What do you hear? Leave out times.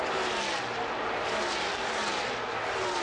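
NASCAR Cup stock cars' V8 engines at full throttle, running past one after another in a pack. Each engine note drops in pitch as it goes by, and the passes overlap into a continuous loud drone.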